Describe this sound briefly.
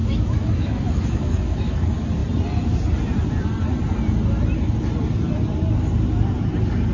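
Crowd of people talking in the background over a steady low rumble.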